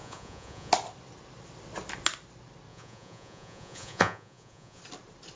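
A few separate light clicks and taps from small parts and tools being handled on a workbench, with quiet room noise between; the loudest come about a second in and near four and a half seconds in.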